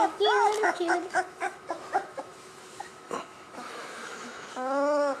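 Young puppy whimpering and fussing while being picked up and handled, a few short whining cries with the longest about four and a half seconds in.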